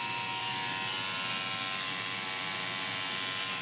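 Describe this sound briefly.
Tattoo machine buzzing steadily as its needle works a long line of lettering into the skin of the wrist.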